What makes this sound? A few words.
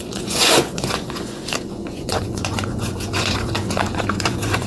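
foil wrapper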